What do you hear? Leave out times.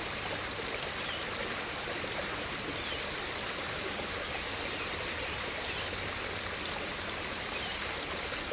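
Steady, even rushing of running water, with no distinct duck calls or splashes standing out.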